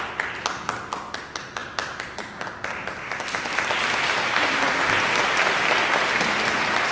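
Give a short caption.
Audience applauding steadily.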